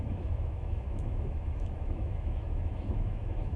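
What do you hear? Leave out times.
Passenger train in motion, heard from inside the carriage: a steady low rumble of the wheels running on the rails.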